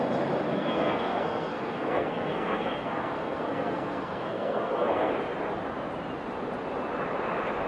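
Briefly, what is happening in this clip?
Dassault Falcon 900's three Honeywell TFE731 turbofans during the landing roll: a rushing jet noise with a thin high turbine whine.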